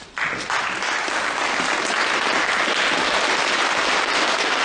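Applause from a crowd, many people clapping, starting abruptly about half a second in and growing louder over the next couple of seconds before holding steady.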